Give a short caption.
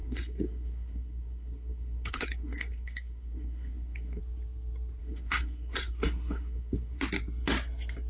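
Scattered light clicks and taps of a plastic pry tool and fingers on the opened phone's frame and battery as the battery is pried out.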